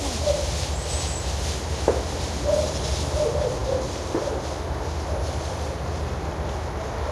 Counrtyside - sunny 2019-12-07 14-56-21
Dog passing by, country side field recording, sunny day
field, dog, sunny, recording, ambient